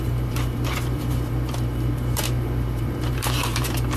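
Paper pages and cardstock cards of a handmade junk journal being handled and flipped: soft scattered rustles and light taps, a quick cluster a little past three seconds in and another near the end, over a steady low hum.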